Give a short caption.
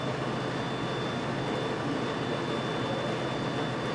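Steady mechanical hum and hiss of bowling alley room noise, with a constant high faint whine.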